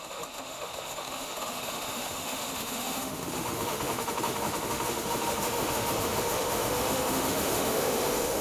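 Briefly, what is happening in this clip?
Cold diesel twin motorbike engine catching suddenly and running roughly with a regular pulsing beat.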